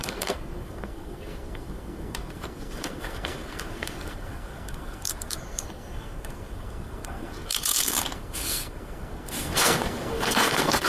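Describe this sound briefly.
A crinkly snack bag being handled and rustled, with crunching, in short scattered bursts.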